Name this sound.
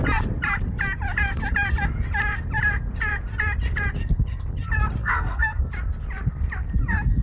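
turkey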